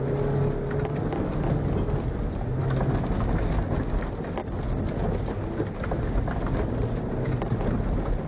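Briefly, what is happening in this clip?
Mitsubishi Mirage engine heard from inside the cabin, revving up and down as the car is driven hard around a cone course, over a steady rumble.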